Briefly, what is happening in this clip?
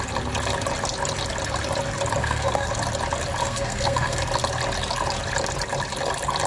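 Small tabletop waterfall fountain running: thin streams of water falling from clay pot to clay pot and into the basin, a steady trickle and splash.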